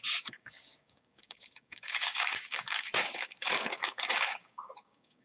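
Foil trading-card pack wrapper crinkling and tearing as it is opened by hand, with the cards inside rustling. The sound comes as a run of rustling bursts, loudest in the middle.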